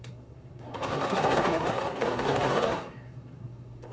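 Electric domestic sewing machine stitching through denim in short runs: it stops at the start, runs for about two seconds, stops, and starts up again near the end.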